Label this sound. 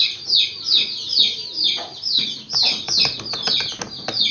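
duckling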